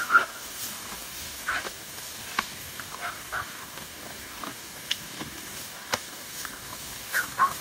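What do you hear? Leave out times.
Cattle eating loose hay close by: faint, irregular tearing and crunching of hay as they chew.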